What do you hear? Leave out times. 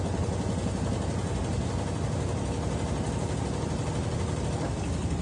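Consul CWE13AB 13 kg top-load washing machine spinning its basket of laundry, a steady low hum.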